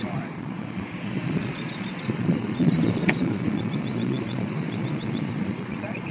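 A golf club striking through bunker sand on a bunker shot: a single sharp hit about three seconds in, over a steady low background rumble.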